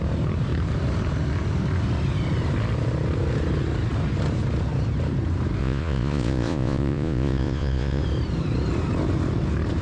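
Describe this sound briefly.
Many trail motorcycles running together, a dense, steady engine rumble.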